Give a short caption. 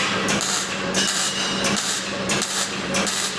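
Arc welding on thin sheet steel, with short tack welds at a panel corner. The arc crackles and sputters in quick irregular bursts, over a steady low hum.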